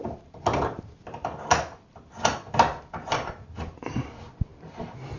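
Hands threading a metal retaining ring onto a shower diverter valve and snugging it hand-tight: a run of irregular short scrapes and rubs with a few sharper knocks.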